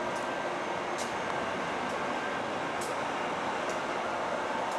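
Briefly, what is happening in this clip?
Amtrak AEM-7 electric locomotive rolling slowly past with its train.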